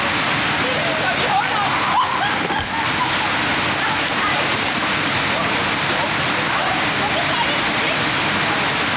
Zeche Zollverein, Essen, Deutschland - essen, zeche zollverein, schacht XII, water tower installation
Am Schacht XII - der Klang von Besuchern und einem Wasser Turm - einer temporären Installation von rAndom International zur Ausstellung "urbane Künste" 2013. Eine Aufnahme freundlicherweise für das Projekt Stadtklang//:: Hörorte zur Verfügung gestellt von Hendrik K.G. Sigl
At Schacht XII- the sound of a water tower and visitors - at a temporary installation by rAndom International presented at "urban arts" in 2013
you can watch a video documentation of the object here:
Projekt - Stadtklang//: Hörorte - topographic field recordings and social ambiences